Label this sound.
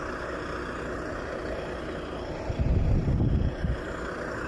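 wind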